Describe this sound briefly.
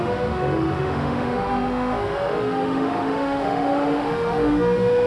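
Cammed GM 4.8 L LS V8 on an engine dyno at full throttle during a power pull, its pitch rising as it sweeps up from about 4,400 to about 7,000 rpm.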